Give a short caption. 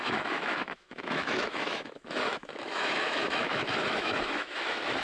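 Snowboard sliding and carving fast through deep powder snow, with wind rushing over the camera microphone: a loud, continuous rush with a few brief dropouts.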